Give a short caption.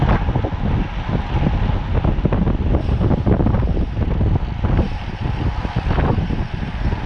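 Wind buffeting the microphone of a camera riding on a racing road bicycle at speed: a loud, continuous gusty rumble with a faint steady hum over it.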